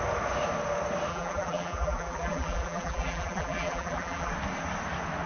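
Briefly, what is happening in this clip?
Steady, high-pitched chorus of insects, with a few faint light clicks now and then.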